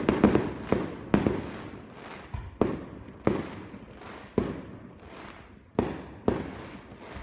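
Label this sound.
fireworks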